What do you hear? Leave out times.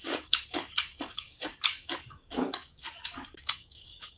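Close-miked eating sounds of rice and pork dry fry eaten by hand: chewing and many short wet mouth clicks.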